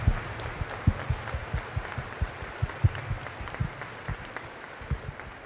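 An audience of students applauding, many hands clapping at once, the applause slowly dying away toward the end.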